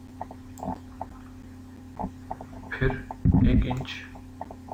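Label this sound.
keyboard clicks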